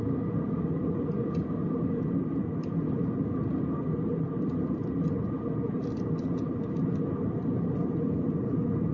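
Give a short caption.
Airliner cabin noise in cruise flight: a steady, dense rumble of engines and airflow, with a faint steady whine above it and a few faint clicks.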